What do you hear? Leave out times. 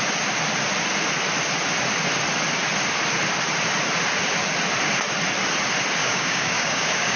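Water pouring from a garden hose into a plastic bucket, a steady rushing hiss with no breaks.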